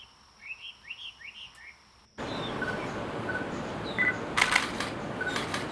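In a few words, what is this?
rain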